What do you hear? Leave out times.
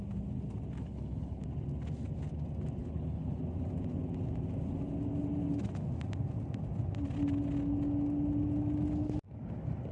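Iveco Daily minibus heard from inside the cabin: steady engine and road rumble while driving.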